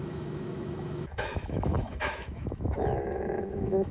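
A steady low hum for about the first second, then a few knocks and rustles and a short pitched whine from a Great Pyrenees puppy about three seconds in.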